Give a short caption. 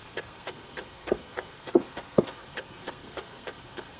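Pen tapping and clicking against the surface of an interactive whiteboard as words are handwritten.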